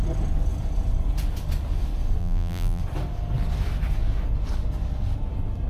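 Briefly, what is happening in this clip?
Steady low engine rumble of a moving vehicle, with a few light clicks scattered through it.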